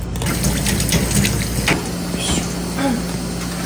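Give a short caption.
A sasara whisk brush scrubbing the belly cavity of a gutted Japanese Spanish mackerel under running tap water, with a few sharp knocks.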